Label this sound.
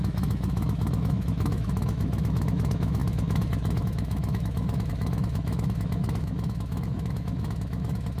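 motorcycle engine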